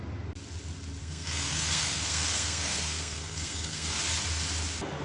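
Dosa batter sizzling on a hot tawa as it is spread with a ladle; the sizzle grows strong about one and a half seconds in and cuts off suddenly near the end, over a steady low hum.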